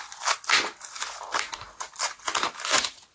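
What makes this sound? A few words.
foam beads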